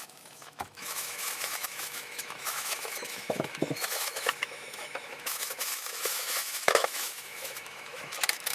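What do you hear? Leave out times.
Unpacking a new inkjet printer: cardboard inserts scraping and sliding out of the box, packing material crinkling, and orange plastic packing retainers pulled off. It comes as an irregular run of short clicks, knocks and rustles.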